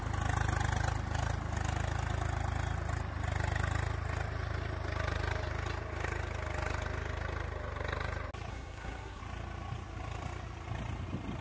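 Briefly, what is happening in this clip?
Swaraj 855 FE tractor's three-cylinder diesel engine running steadily under load while pulling a disc plough.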